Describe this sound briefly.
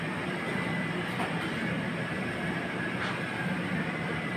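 Commercial wok burner running with a steady roar under the crackle of food frying in a wok of hot, bubbling oil. A metal spatula and ladle knock lightly against the wok a few times.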